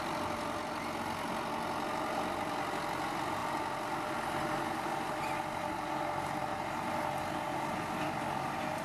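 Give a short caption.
Kubota M9540 tractor's diesel engine running steadily under load while pulling a disc plough through dry soil.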